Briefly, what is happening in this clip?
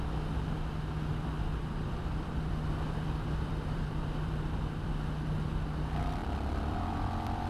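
Honda Rebel 1100's parallel-twin engine at highway speed through a Coffman's Shorty slip-on exhaust, with wind noise.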